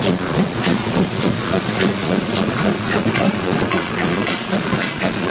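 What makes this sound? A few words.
steam train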